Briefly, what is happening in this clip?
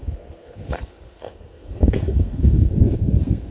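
Footsteps through grass, with wind rumbling on the microphone.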